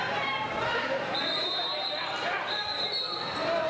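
Voices of spectators and coaches calling out around a wrestling mat in a gymnasium. Two long, high-pitched steady tones, each about a second long, sound a little after a second in and again near the end.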